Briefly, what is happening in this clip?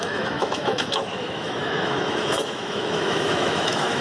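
The metal right-hand engine side cover of a Royal Enfield Standard 350 UCE being pulled and worked loose by hand, giving scattered sharp metallic clicks and knocks, over a steady rumbling background noise.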